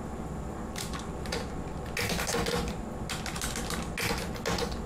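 Computer keyboard typing, faint: after a near-quiet start, a run of quick keystrokes begins a little before halfway and goes on in short bursts.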